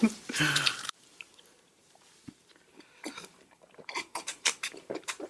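Close-miked eating and drinking mouth sounds: after a brief contented 'mmm' hum at the start and a short lull, a run of small wet clicks and smacks of chewing and sipping from mugs.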